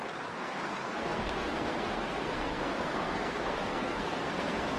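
Shallow, clear stream running fast over rocks in a riffle: a steady, even rush of water.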